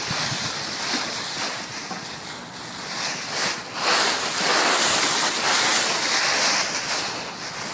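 Dry fallen leaves rustling as a White Swiss Shepherd dog runs and digs through a thick leaf layer, in uneven swells that are loudest about halfway through.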